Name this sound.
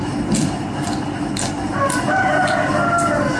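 rooster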